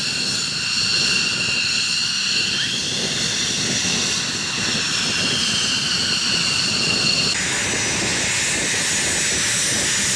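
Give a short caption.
Military jet engines across three edited shots: first an F-15E Strike Eagle's engines giving a loud, high whine whose pitch shifts as it rolls along the runway.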